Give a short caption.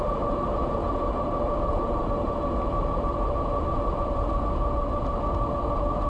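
Kepler e-bike's electric motor whining steadily at around 30 mph, with heavy wind rumble on the microphone.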